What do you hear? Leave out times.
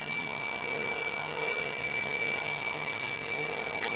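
A steady, high-pitched mechanical whine over a rushing noise, slowly growing louder.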